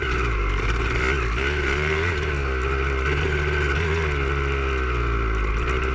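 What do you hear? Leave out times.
Motocross dirt bike engine close up from an onboard camera, revving up and down repeatedly through the turns.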